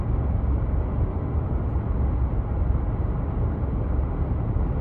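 Steady low rumble inside the cabin of a petrol car idling at a standstill.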